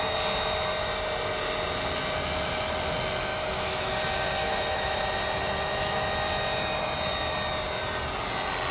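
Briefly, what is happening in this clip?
Electric 450-size radio-controlled helicopter in a Hughes 500 scale body flying: a steady whine from its motor and drive gears over the rotor blade noise.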